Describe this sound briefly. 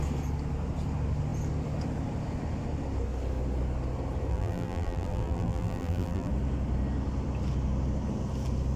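Inside a moving LiAZ 6213.22 city bus: a steady low engine and drivetrain drone with road noise.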